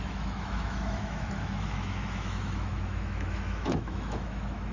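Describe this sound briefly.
Ford F-150's 5.0 V8 engine idling steadily after a remote start.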